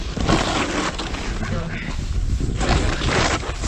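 Snowboard sliding and scraping over a thin layer of early-season snow, brushing through grass stalks that stick up through it: a steady scraping hiss over a low rumble.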